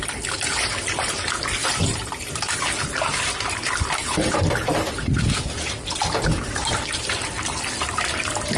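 Kitchen tap running into a glass bowl in a stainless steel sink while gloved hands rub and slosh baby octopus in the water, with irregular splashes throughout: the salt-and-flour scrub being rinsed off.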